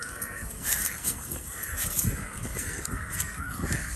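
Birds calling in a quick series of short calls that rise and fall in pitch, two or three a second.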